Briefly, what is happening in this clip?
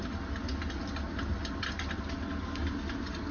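Steel hemostats clicking and tapping against a glass tabletop while fabric is twisted into pleats: scattered, irregular small clicks over a low steady hum.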